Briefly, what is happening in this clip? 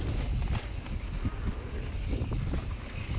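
Wind rushing over the microphone and a steady low rumble from a mountain bike riding down a downhill trail, with frequent small knocks and rattles from the bike over rough ground.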